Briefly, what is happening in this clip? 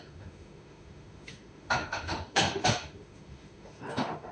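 Knocks and taps from a toddler crawling on a hardwood floor and patting at things, coming in several short clusters with quiet gaps between.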